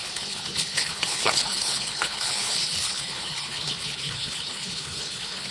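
Steady faint hiss with a few light clicks of a small plastic toy train being picked up and handled.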